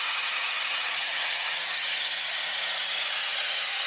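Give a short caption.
John Deere farm stock tractor's diesel engine running at full throttle under heavy load while pulling a weight-transfer sled: a loud, harsh, steady engine noise.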